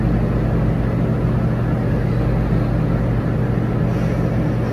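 Steady low mechanical hum with an even hiss over it, unchanging throughout, like a motor or fan running.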